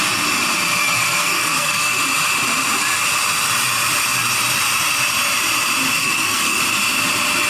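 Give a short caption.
Metallab CNC router's electric spindle running at speed, a steady high whine over the hiss of a tapered engraving bit carving a wooden relief.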